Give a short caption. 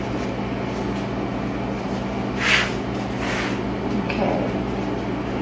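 Steady hum of a wall-mounted air conditioner.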